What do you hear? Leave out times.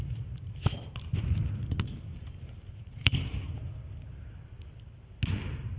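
Soccer ball being struck and controlled on artificial turf.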